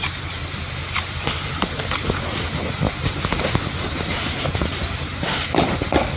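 Footsteps of high-heeled boots clicking on a hard surface: faint, spaced taps at first, then several louder steps near the end. A steady low rumble runs underneath.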